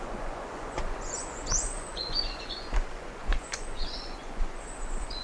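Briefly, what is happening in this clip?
Steady rush of distant Atlantic surf below the cliffs, with small birds giving short, high chirps on and off. A few light footsteps on the trail tick through it.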